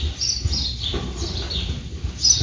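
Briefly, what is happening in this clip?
Small birds chirping, many short high chirps that slide downward, repeated over and over, over a faint low rumble.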